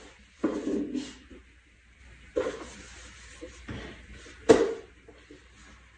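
A few scattered light knocks and rubbing sounds of handling at a kitchen counter, the loudest a sharp knock about four and a half seconds in.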